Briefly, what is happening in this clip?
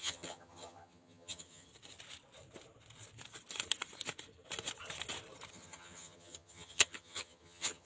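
Paper envelopes being torn open and crumpled, and paper banknotes rustling as they are pulled out and sorted: irregular crinkling and tearing.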